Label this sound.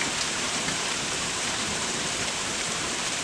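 rain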